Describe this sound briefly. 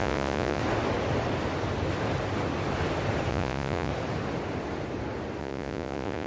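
Ocean surf: waves breaking and foam washing in a steady rush that swells and eases slowly.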